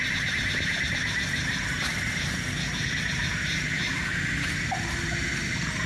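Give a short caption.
Steady chorus of crickets and other insects trilling in dense vegetation.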